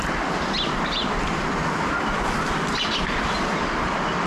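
Small birds chirping: a few short, high chirps about a second in and again around three seconds, over a steady faint background hiss.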